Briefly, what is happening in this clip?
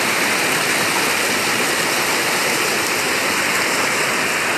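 Water of a creek cascading over and between granite rocks at a waterfall: a steady, loud rushing.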